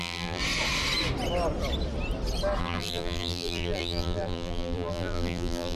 Largo Amor de Perdição, Porto, Portugal - Bird market on Sundays
22 March 2015, 12:15